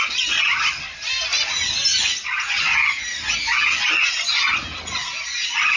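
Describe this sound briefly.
A small flock of caged canaries and finches chirping, calling and warbling over one another in a continuous, busy chatter.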